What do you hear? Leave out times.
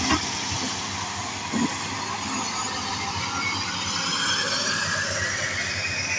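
Hyundai hydraulic excavator's diesel engine running steadily as it digs and lifts wet mud.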